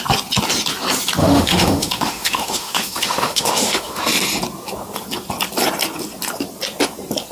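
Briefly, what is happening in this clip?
Two people eating rice and egg curry by hand, chewing and biting close to the microphone, with many sharp wet mouth clicks.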